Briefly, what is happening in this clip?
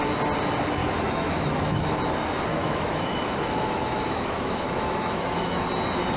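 Steady electrical and mechanical hum of a streetcar standing at a tram-stop platform.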